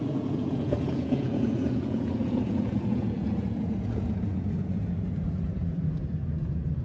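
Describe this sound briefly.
Car driving along a road, heard from inside the cabin: a steady low rumble of road and engine noise.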